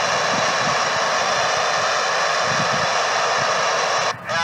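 Steady static hiss from a handheld FM radio tuned to the International Space Station's 145.80 MHz downlink, with no clear signal. Near the end the hiss suddenly drops and a voice starts to come through the radio.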